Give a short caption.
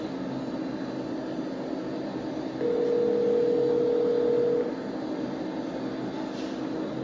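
Telephone ringback tone through a smartphone's speaker.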